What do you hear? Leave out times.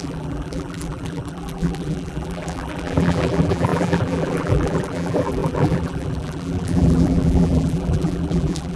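Thunderstorm sound.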